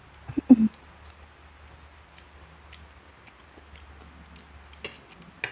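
People eating quietly: soft chewing and light clicks of spoons against plates, with two sharper clicks near the end.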